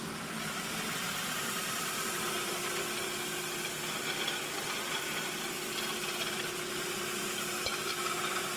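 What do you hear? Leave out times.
Holytek round rod sanding machine running, sanding a wooden dowel fed through its rollers.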